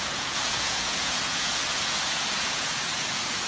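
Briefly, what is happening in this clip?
Waterfall pouring down a rock face: a steady rush of falling, splashing water.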